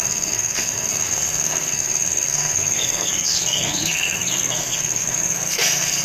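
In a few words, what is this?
palm fruit bunches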